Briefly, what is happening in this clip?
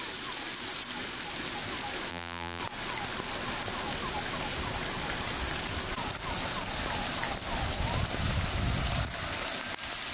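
Heavy rain falling onto a flooded street, a steady hiss of drops hitting standing water.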